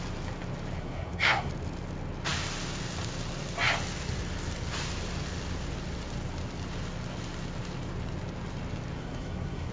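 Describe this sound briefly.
Pancake batter sizzling on a hot electric griddle while a nylon spatula scrapes under the pancakes and flips them.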